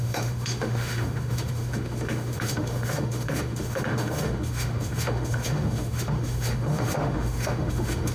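Metal-on-metal clinks and knocks as a posi lock tool is fitted onto a CVT variator pulley. A sharp click comes at the start, then scattered lighter knocks over a steady low hum.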